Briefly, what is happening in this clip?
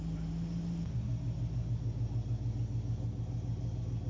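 LS V8 in a swapped Mazda RX-7 FD started.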